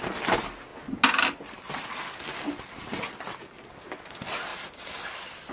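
Plastic packaging crinkling and rustling as it is handled and pulled open, with sharper crackles about half a second in and around one and a half seconds in.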